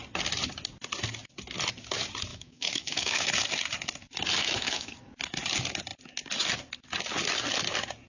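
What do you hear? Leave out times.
Hands-on restocking sounds in quick, irregular bursts.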